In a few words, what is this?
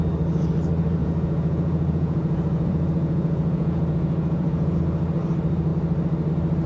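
bus engine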